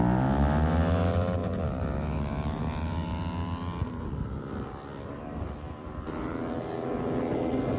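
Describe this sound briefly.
Motorcycle engines revving up and down in pitch.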